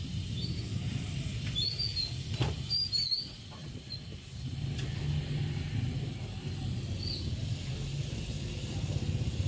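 Noodles frying in a steaming wok over a charcoal fire, hissing and sizzling, over a steady low rumble. A metal spatula scrapes and knocks against the wok several times between about one and a half and three seconds in, with short high squeaks.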